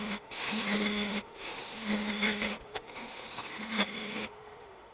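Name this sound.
wood lathe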